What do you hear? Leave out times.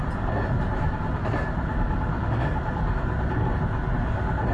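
Diesel railcar running along the line, heard from inside the rear of the car: steady running noise and a low engine hum, with frequent wheel clicks over the rail joints.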